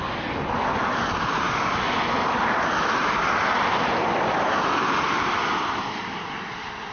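A passing vehicle: a steady rush that swells over the first few seconds and fades away about six seconds in.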